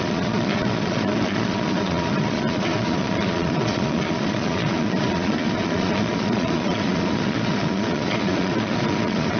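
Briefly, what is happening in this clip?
Interior of an RTS transit bus standing still with its diesel engine idling: a steady low hum with a thin constant whine above it and a few faint ticks.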